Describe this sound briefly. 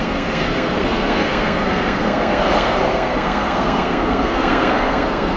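Jet airliner's turbofan engines running loudly, most likely a JAL Airbus A350-900's Rolls-Royce Trent XWBs: a continuous deep rumble under a rushing hiss that swells and fades in waves.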